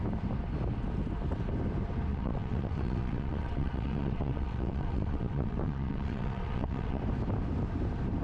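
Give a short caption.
Loud, steady wind noise buffeting the microphone, a dense rumble that does not let up.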